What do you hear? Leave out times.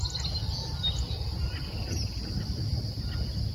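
Outdoor marsh ambience: a steady high-pitched trilling insect chorus, with a few brief chirps and a low rumble underneath.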